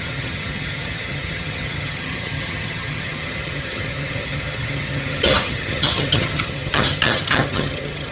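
Steady running noise inside a Hokkaido Shinkansen train pulling out of the station, then about a dozen sharp, loud knocks in quick, uneven succession over the last three and a half seconds.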